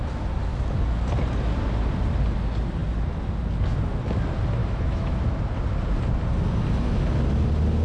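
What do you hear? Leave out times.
Steady rumble of city road traffic.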